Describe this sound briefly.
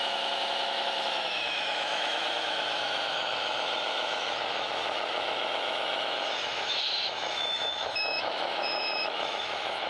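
Engine sound of a radio-controlled model truck or construction machine, running steadily and rising and falling in pitch as it is driven.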